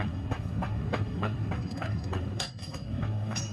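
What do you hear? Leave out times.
Steady low machine drone, broken by a few brief dropouts.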